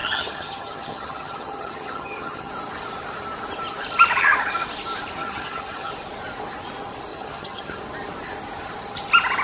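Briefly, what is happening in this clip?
Steady high-pitched insect chorus.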